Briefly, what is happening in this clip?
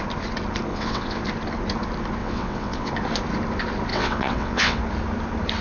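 Labradors biting chunks off a hand-held apple.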